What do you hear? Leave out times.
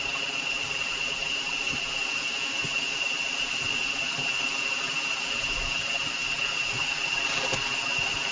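Rainforest insects droning on one steady high note, over the even rush of flowing stream water.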